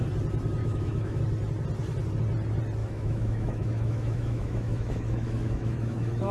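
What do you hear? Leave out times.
Snowmobile engine running with a steady low drone.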